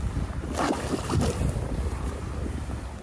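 Two short splashes about a second in as a steelhead is let go over the side of the boat, over a steady low wind-and-water rumble that fades toward the end.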